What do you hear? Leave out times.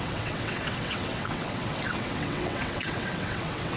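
Person chewing and eating a pancake.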